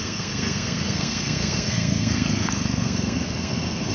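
Outdoor ambience: a low rumble like distant motor traffic, swelling about halfway through, over a faint steady high hum, with two short high chirps.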